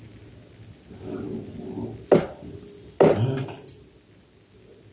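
Two sharp knocks about a second apart: drawing rulers being handled and set down on the pattern table, over faint paper rustling.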